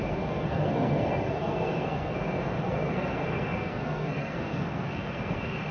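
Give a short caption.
Jet engines of four Blue Angels F/A-18 Hornets flying in diamond formation.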